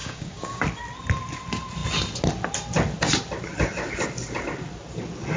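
Irregular knocks and thumps from the apartment upstairs, the loudest about two seconds in: neighbours stomping on the floor above.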